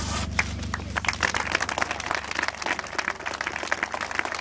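A crowd applauding, a dense patter of many hands clapping that builds up about half a second in and carries on steadily.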